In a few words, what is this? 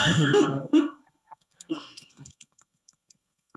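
laughter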